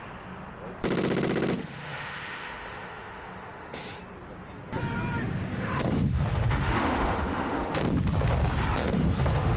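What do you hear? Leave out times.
Live firing from Panhard AML-90 armoured cars.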